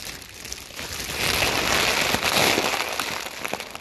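Close rustling and crinkling with scattered small clicks, as something is handled right against the microphone. It grows louder about a second in and fades near the end.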